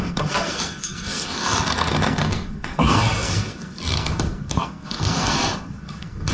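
Hands adjusting a matte black bath spout on its wall fitting with a spirit level held against it: irregular scraping and rubbing with a few clicks, and one sharp knock about three seconds in.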